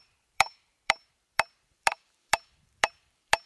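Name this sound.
axe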